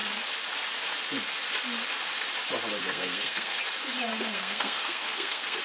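A wooden churning stick spinning back and forth in a pot of curd makes a steady, wet sloshing hiss as butter gathers into clumps around it. Faint voices can be heard in the background.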